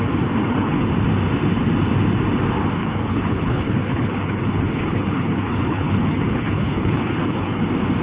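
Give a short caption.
Steady wind rush with motorcycle engine and road noise, picked up by a helmet-mounted camera on a bike cruising at road speed.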